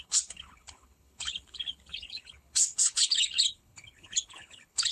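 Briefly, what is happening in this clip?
Budgerigars chirping: a near-continuous stream of short, quick chirps in irregular runs, with brief pauses between runs.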